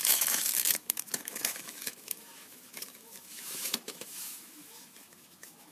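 Plastic cellophane packaging crinkling loudly for about the first second, then quieter rustling and a few light clicks as the deck of cards is handled and pulled out.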